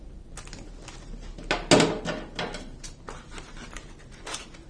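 Clear packing tape pulled from its roll, with a short loud rip about two seconds in, among scattered crinkling and handling sounds of the paper-backed canvas. The tape is snipped with scissors near the end.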